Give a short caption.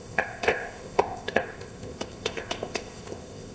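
Wooden spoon stirring butternut squash into onions sautéing in a stainless steel pot: irregular scrapes and taps of the spoon against the pot over a soft sizzle.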